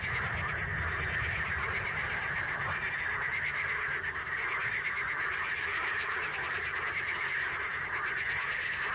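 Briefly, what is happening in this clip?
A dense chorus of frogs calling from a pond: many overlapping fast-pulsed, trilling calls merge into one steady, loud din.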